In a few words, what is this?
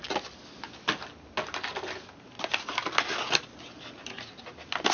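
foil packaging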